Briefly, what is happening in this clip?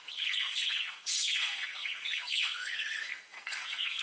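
Pet budgerigars chattering and warbling without pause: a dense stream of scratchy chatter, dotted with frequent short, high chirps.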